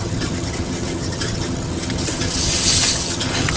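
A Prismacolor Premier colored pencil shading on drawing paper: a faint, steady scratching of pencil lead rubbed across the paper.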